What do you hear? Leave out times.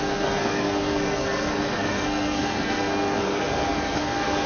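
CNC wood router's spindle running and cutting grooves into a wooden board, a steady, even machine noise with a few faint steady tones on top.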